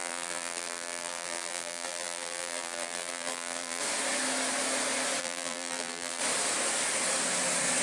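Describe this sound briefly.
A small motorcycle engine running at idle.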